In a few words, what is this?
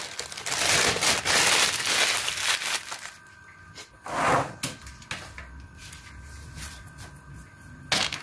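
food preparation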